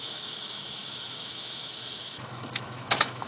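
A steady high hiss cuts off sharply a little under two and a half seconds in. A low steady engine hum and a few sharp metallic clacks follow, from an ambulance stretcher being loaded while the engine idles.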